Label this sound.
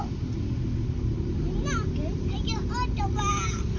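car interior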